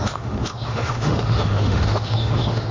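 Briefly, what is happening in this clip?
Birds calling with many short chirps, with chicken clucks among them. Frequent light clicks come from food and utensils being handled, over a low steady hum.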